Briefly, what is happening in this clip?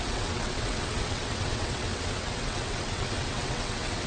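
Waterfall pouring over a dam crest: a steady, unbroken rush of falling water.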